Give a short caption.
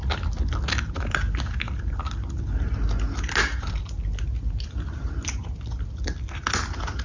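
Shiba Inu puppy chewing small pieces of a hard dog biscuit, giving irregular crunches and sharp clicks with pauses between bites, over a faint steady low hum.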